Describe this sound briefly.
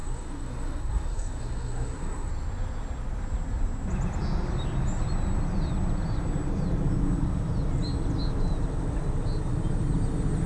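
Electric motor and propeller of an E-flite P-40 Warhawk 300 radio-controlled model plane flying by, its whine sliding down in pitch just after it passes close overhead.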